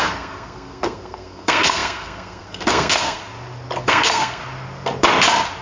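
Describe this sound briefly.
Pneumatic nail gun driving nails into wooden strapping boards.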